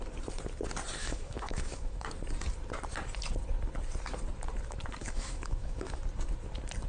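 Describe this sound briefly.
Close-miked eating sounds of soft cream cake: wet mouth clicks and smacks while chewing, with a spoon scraping and tapping inside a plastic cup.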